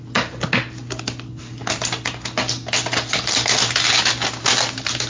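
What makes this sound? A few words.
plastic wrapper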